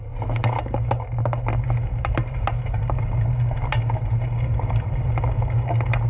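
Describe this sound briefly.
Wind and road rumble on a handlebar-mounted camera as a bicycle rolls along, a steady low rush.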